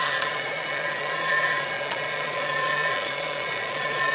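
Power inverter humming under a pulsing load: a steady low hum with a thin high whine over it. It drives a 500 W immersion heater through a diode, and the pulsed supply is what makes the inverter hum.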